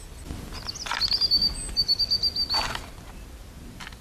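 A bird's fast, even trill on one high pitch, lasting about two seconds. It is bracketed by two short clicks.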